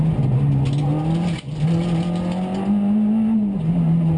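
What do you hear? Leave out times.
Renault Clio Ragnotti Group A rally car's engine heard from inside the cabin at full stage pace. The engine pitch repeatedly climbs under acceleration and drops sharply at each gear change, with slower falls as it slows for corners.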